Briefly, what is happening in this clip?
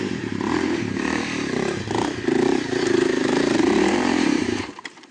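A 250 cc single-cylinder dual-sport motorcycle engine revving unevenly under load on rough trail, its pitch rising and falling with the throttle.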